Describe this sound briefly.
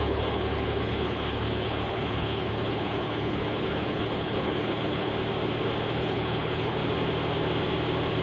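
Orion VII NG transit bus under way, its Cummins ISL diesel engine pulling steadily over road and running noise.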